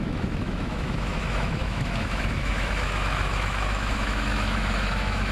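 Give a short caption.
Emergency vehicles driving slowly past: first a police car.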